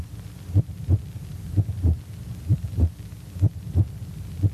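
Low double thumps in a heartbeat rhythm, about one pair a second, over a steady electrical hum.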